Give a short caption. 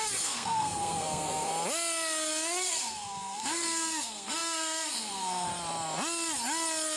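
Nitro Kyosho DRX RC rally car's small two-stroke glow engine, revving up and dropping back again and again as the car is driven around on tarmac. It has a high, buzzing note.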